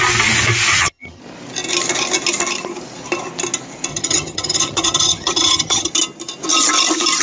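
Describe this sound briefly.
Masala sizzling and bubbling in a large degh while a long-handled ladle stirs it and scrapes against the pot.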